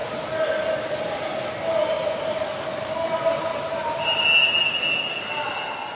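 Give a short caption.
Basketballs bouncing on a hard court, with voices in the background.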